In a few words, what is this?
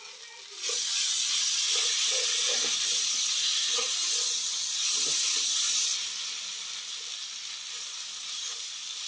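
sizzling pan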